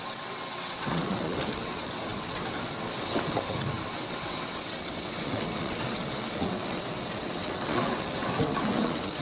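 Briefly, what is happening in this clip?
Metalworking shop sounds: a few sharp metallic clanks and knocks over a faint hum.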